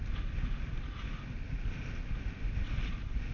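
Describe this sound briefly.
Wind buffeting the microphone of a camera on a moving bike, a steady rumble, with a rough crackling rattle from the tyres and bike rolling over a dirt and gravel track.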